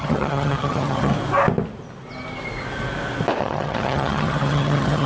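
Fireworks going off: a few sharp bangs, the loudest about one and a half seconds in and another about three and a half seconds in, over steady background noise.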